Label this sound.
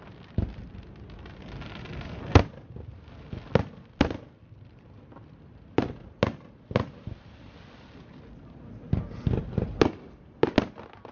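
fireworks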